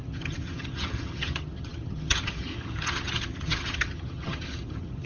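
Paper pages of a magazine rustling as they are handled and turned, in a few short soft rustles.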